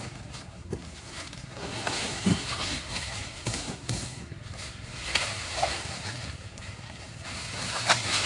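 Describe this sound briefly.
A clear plastic bag crinkling and rustling as it is pulled off a loudspeaker cabinet, with irregular crackles and small clicks from the handling. A steady low hum runs underneath.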